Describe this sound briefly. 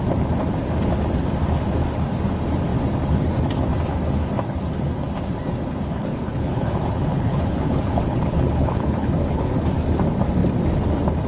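Car driving on an unsealed gravel road, heard from inside the cabin: a steady low rumble of engine and tyres on the gravel.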